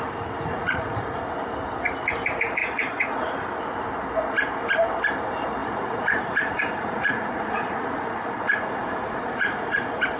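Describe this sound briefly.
Male common blackbird giving sharp alarm calls, in quick runs of five to seven notes with single calls between. It is calling for its fledgling.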